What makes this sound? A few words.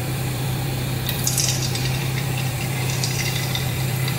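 frying oil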